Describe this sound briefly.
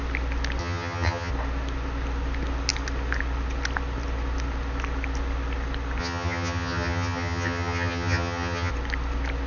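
A tortoiseshell cat eating wet food from a bowl: irregular small wet clicks and smacks of chewing, over a steady low hum.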